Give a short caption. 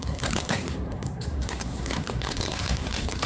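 Gift wrapping being torn and crinkled as a present is unwrapped: faint, scattered short bursts of rustling and tearing.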